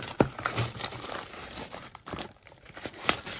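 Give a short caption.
Clear plastic shrink-wrap being torn off a cardboard trading-card box and crumpled, a continuous crinkling with a few sharp snaps.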